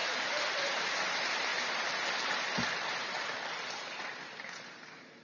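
Audience applause from the assembly hall, dying away about five seconds in.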